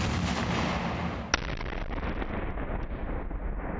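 Large outdoor test explosion: a sharp bang at the very start, then a long rumble that lasts throughout. A second sharp crack comes about one and a half seconds in.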